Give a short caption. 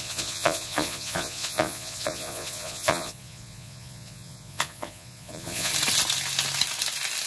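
Shallots and garlic sizzling in hot oil in a nonstick frying pan, with repeated clicks of metal tongs stirring them.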